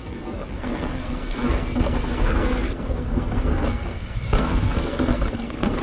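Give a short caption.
Mountain bike riding fast down a loose, stony dirt trail: tyres crunching and rattling over gravel and rocks, the bike clattering, with a steady low rumble.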